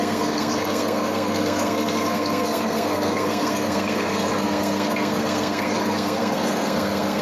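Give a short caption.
Reef aquarium's water circulation: a steady run of moving water over a low, steady pump hum, with scattered small drips.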